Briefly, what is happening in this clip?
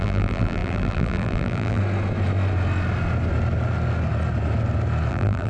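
A small 10-horsepower motorcycle engine running steadily under a heavy load while climbing a gravel track.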